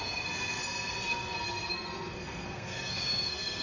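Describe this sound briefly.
Freight train of covered hopper cars rolling across a steel girder bridge.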